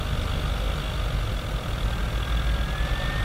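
Low, steady background hum with a single click right at the start, and a faint thin whine that rises slightly in pitch over the second half.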